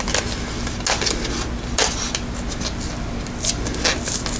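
Makeup products being handled: three sharp clicks about a second apart, then a few faint taps, over a quiet room background.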